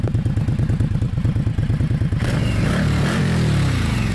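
Indian Scout's V-twin engine running through its stock exhaust, the exhaust pulses steady, with the note bending down and up once about three seconds in.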